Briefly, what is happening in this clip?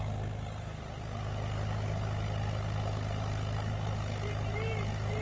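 The engines of a Komatsu PC78UU mini excavator and an Isuzu dump truck running together in a steady low hum while the excavator digs and loads dirt.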